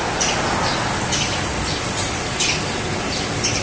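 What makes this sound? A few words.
sparrow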